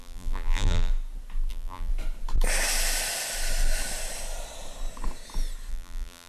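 Handling noise close to a desk microphone: a heavy thump about a second in and a few light clicks, then a sharp click followed by a breathy hiss that fades out over about two seconds.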